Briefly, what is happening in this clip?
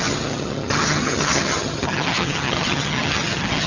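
Truck-mounted BM-21 Grad multiple rocket launcher firing a salvo.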